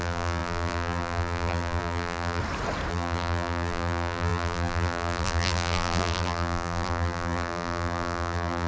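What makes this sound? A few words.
river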